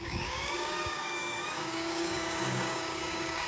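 Electric drill spinning up, running steadily as it bores a drainage hole through the bottom of a fired-clay basin, then winding down near the end.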